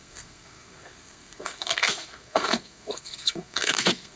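Nylon strap webbing on a motorcycle tail bag being pulled loose through its buckles and fastenings: several quick rasping pulls, the loudest about two seconds in and again near the end.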